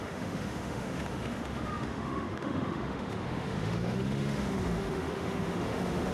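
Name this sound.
traffic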